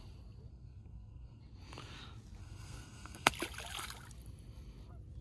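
A released crappie hitting the water: a sharp slap on the surface about three seconds in, followed by a brief splash.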